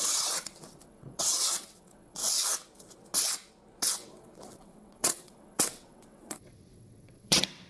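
Y-Start Rat 1 folding knife's factory edge slicing through a sheet of paper in a series of about ten short papery cuts. The first few strokes are longer; the later ones are short and sharp. It is a sharpness test of an edge the owner says shaves.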